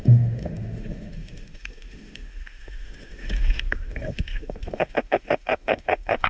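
Underwater sounds of a speared fish being grabbed and handled on the spear shaft: muffled knocks and rumbling, then a rapid run of pulses, about six a second, through the last two seconds.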